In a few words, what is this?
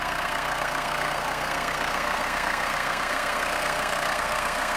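diesel engine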